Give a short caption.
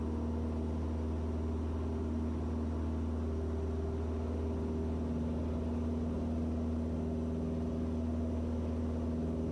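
Piston engine and propeller of a Van's RV-6A light aircraft running steadily, a constant low drone heard in the cockpit.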